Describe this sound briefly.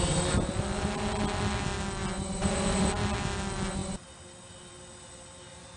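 DJI Phantom FC40 quadcopter's motors and propellers as picked up by the camera on board: a loud whine over rushing wind, its pitch wavering up and down as the motors speed up and slow.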